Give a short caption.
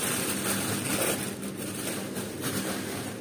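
Aluminium foil crinkling and crackling in irregular bursts as it is pressed and folded around a roasting dish.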